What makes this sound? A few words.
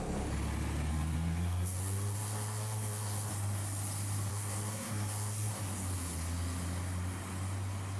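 bus engine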